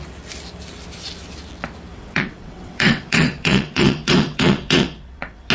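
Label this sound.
hammer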